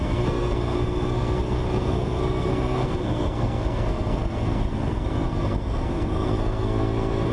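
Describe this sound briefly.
Dirt bike engine under throttle, its pitch climbing in long rises and dropping back between them as the rider shifts gears, over a steady low rumble.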